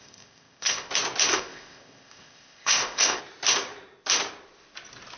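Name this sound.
typewriter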